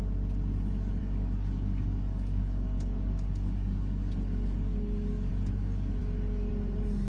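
Mini excavator's diesel engine running steadily at a constant speed, a low even rumble with a few light clicks.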